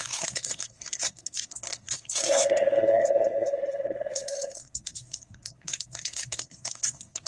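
Crinkling and tearing of a trading-card pack wrapper and plastic card sleeves being handled, in quick dense crackles. About two and a half seconds in, a steady tone with a few pitches sounds for about two seconds, then cuts off.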